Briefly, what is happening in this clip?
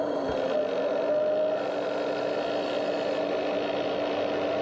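1:14-scale RC hydraulic excavator running, a steady mechanical hum of its drive and hydraulics as the boom dumps a bucket and swings.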